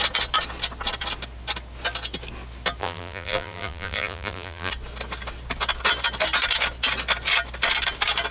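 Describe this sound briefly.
Irregular clusters of small clicks and rattles from hand tools and metal parts as a scroll saw's table and lower blade holder are being taken apart.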